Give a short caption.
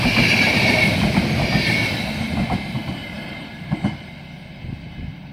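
DB Class 218 diesel-hydraulic locomotive at full throttle accelerating past.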